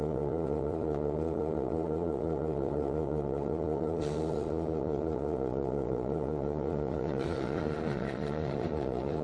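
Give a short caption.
Diesel locomotive engine running with a loud, steady drone and a constant hum.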